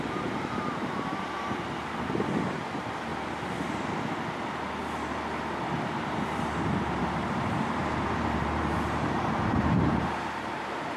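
JR Kyushu KiHa 66/67 diesel railcar idling while stopped at a station platform, a steady low engine hum. Two brief low thumps, one at the start and one about nine and a half seconds in.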